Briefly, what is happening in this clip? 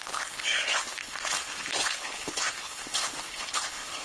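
Footsteps crunching and scuffing on a stony dirt road at a steady walking pace.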